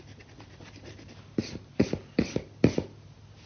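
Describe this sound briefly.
Pencil scratching faintly on lined notebook paper as a sketch is drawn.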